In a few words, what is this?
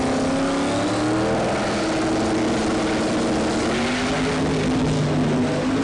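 race car engine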